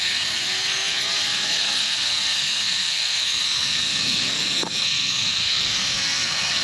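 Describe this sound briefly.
Zipline trolley pulleys running along a steel cable: a loud whir whose pitch rises as the rider picks up speed, holds steady.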